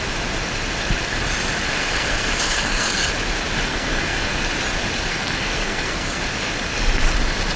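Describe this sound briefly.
Small waves washing against a rocky shoreline, with wind on the microphone, as a steady noise.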